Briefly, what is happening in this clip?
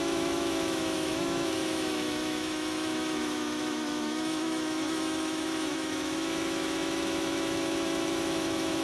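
DJI Phantom 2 quadcopter's electric motors and propellers whining steadily in flight, heard from the camera on the drone itself, the pitch shifting slightly a few times as the motor speeds change.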